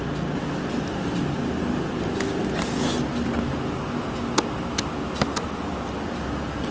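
Steady low background hum of the room, with a short brushing hiss about two and a half seconds in and four light, sharp clicks a little past the middle, from fingers tapping and sliding on a smartphone's touchscreen.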